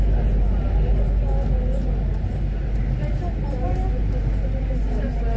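Rubber-tyred MP05 Métro train running through the tunnel, heard from inside the front car as a loud, steady low rumble, with voices faintly under it.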